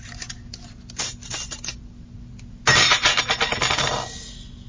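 Small plastic slime containers handled and a lid worked at: scattered sharp clicks and clacks, then a dense clatter of them about three seconds in that lasts over a second.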